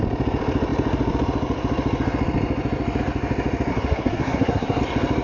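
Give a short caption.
Yamaha Blaster quad's single-cylinder two-stroke engine running steadily at idle.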